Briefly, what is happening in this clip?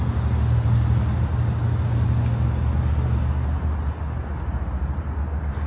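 Loud, steady low rumble of a vehicle engine running close by, over the general noise of city traffic.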